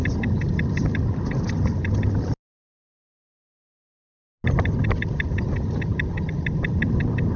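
Sped-up recording from inside a Tesla: steady road and tyre rumble with the turn signal clicking fast, about five clicks a second. The sound cuts out completely for about two seconds near the middle, then resumes.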